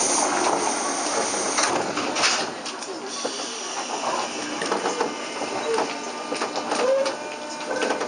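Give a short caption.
JR 203 series electric train with thyristor chopper control pulling away.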